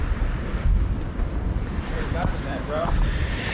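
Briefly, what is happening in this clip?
Footsteps and rustling handling noise as an angler moves along a stony creek bank while playing a hooked trout, with scattered soft clicks.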